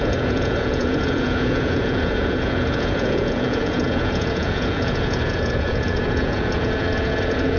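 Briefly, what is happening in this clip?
Can-Am Outlander 650 ATV's V-twin engine running at a steady cruising speed, its pitch wavering only slightly, over the rush of tyres on a dirt and gravel trail.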